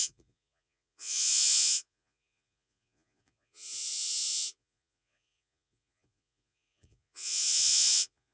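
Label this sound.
barn owl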